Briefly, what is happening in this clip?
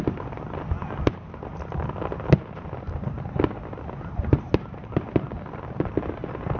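Aerial fireworks display.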